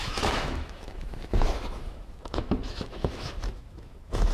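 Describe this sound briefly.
Hand-stitching a kayak's fabric skin.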